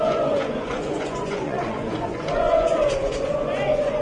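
Open-air football stadium ambience of distant voices: players and supporters calling out, with long, drawn-out calls that waver in pitch.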